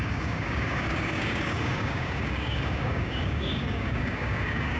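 Steady road traffic noise: a constant rumble and hiss with no breaks, with a few faint, short high-pitched tones a little past the middle.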